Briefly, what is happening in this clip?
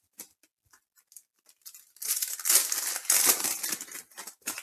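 Crinkly plastic packaging being handled and torn by hand: two spells of crackling and rustling with a short pause between them.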